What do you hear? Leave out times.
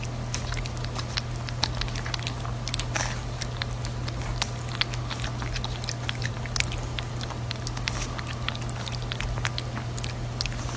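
A 33-day-old merle puppy licking and mouthing soft weaning mush from a hand: many faint, irregular wet clicks and smacks, over a low steady hum.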